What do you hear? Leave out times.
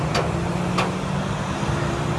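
Highway traffic passing close below in a steady rush of tyres and engines.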